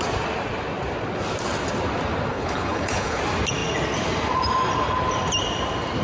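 Badminton rally: sharp racket strikes on the shuttlecock about once a second, with footfalls and a brief shoe squeak on the wooden court, echoing in a large hall over a steady background of crowd noise.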